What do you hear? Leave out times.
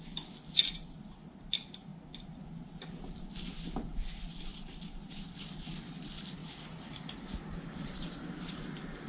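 Hex key loosening small set screws on a go-kart rear axle: faint, scattered metallic clicks and scratches.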